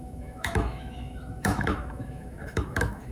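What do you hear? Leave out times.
Metal spoon clinking against the inside of a glass while a drink is stirred.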